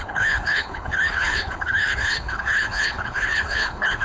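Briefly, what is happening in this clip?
Birds calling.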